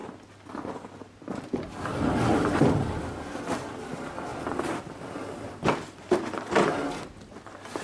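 Wooden scraping and knocking as long wooden skirting boards are shoved into a high storage spot: a rough sliding stretch about one and a half seconds in, then three sharp knocks about five and a half to six and a half seconds in.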